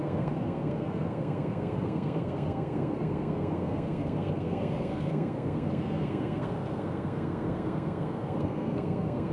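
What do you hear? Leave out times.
Steady cabin noise of a Boeing 757-200 on its approach, heard from a window seat over the wing: a constant engine hum under an even rush of airflow.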